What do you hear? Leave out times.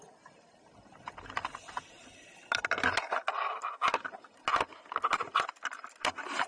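Scuba divers' exhaled air bubbles crackling and rushing past an underwater camera in irregular bursts.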